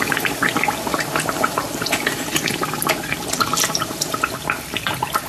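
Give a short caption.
Hot oil sizzling and crackling around a sesame-coated bánh tiêu dough frying in a pan, in dense irregular crackles.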